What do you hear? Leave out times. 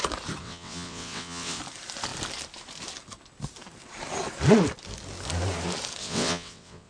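Cardboard box and clear plastic wrapping rustling and crinkling as a tripod in its carry bag is slid out of the box.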